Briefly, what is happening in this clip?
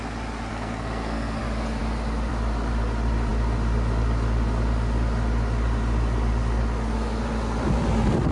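Outdoor central air conditioner condenser units running: a steady compressor hum with the whir of the condenser fan, holding several fixed tones.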